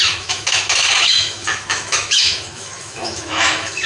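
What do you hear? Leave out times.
Javan myna singing hard.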